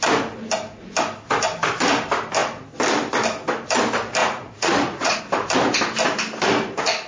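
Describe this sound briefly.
Junk-band percussion: household objects such as plastic tubs and foil trays being tapped and struck in rhythm.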